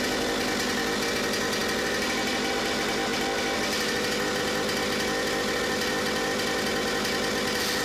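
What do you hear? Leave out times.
Yamaha 5 hp air-cooled outboard motor running steadily out of water on a test stand.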